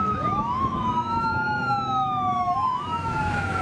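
Sirens on passing fire trucks wailing at once. One slides slowly down in pitch while the other rises and falls, so the two cross each other. Vehicle engine noise runs low underneath.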